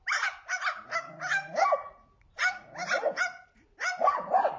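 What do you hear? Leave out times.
Small dogs barking excitedly.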